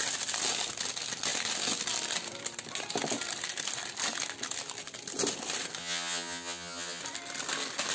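Thin clear plastic wrap crinkling and crackling as it is peeled off a plastic lamp and bunched up by hand: a continuous run of many small crinkles.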